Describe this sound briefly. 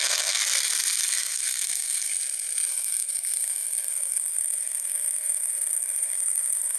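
Stick-welding arc with a 3/32-inch 6013 electrode.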